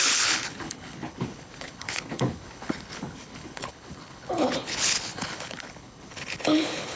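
Paper wrapper of a fast-food chicken sandwich rustling and crinkling as the sandwich is handled, with a short loud rustle at the start and softer rustles and taps after.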